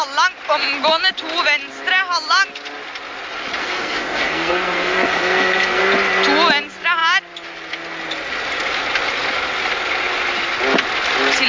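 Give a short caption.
Rally car engine heard from inside the cabin, pulling up through the revs several times as the car accelerates on a snowy stage, with spells of quickly changing revs as the driver lifts and shifts between the pulls.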